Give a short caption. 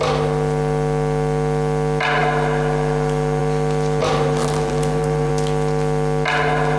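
Steady low buzzing hum that holds unchanged.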